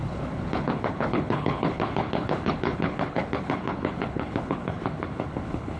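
Fireworks going off in a rapid, even string of sharp bangs, about six a second, starting about half a second in and thinning out near the end.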